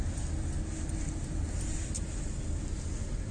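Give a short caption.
Car driving on the road, heard from inside the cabin: a steady low rumble of tyres and engine.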